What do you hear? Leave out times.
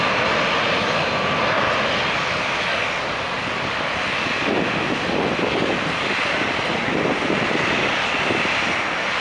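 Airbus A330-200's Rolls-Royce Trent 700 turbofans at takeoff power during the takeoff roll: a steady loud jet roar.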